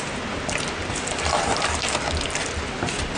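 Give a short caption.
Thick basil pesto being stirred and mashed with a spoon in a ceramic bowl: soft squishing with irregular light scrapes and taps of the utensil against the bowl.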